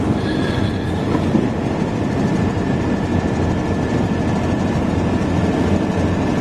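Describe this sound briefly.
Steady road noise inside a van cruising at motorway speed: tyre rumble and engine drone.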